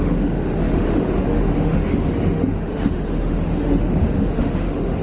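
R46 subway car running through a tunnel, heard from inside the car: a loud, steady rumble of wheels on rail and running gear, with a thin high steady whine above it.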